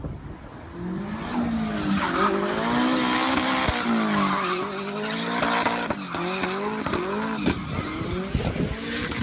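A car drifting through a bend: its engine revs rise and fall while the tyres squeal as it slides sideways.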